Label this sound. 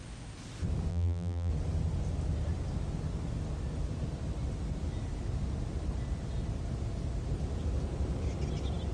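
outdoor ambience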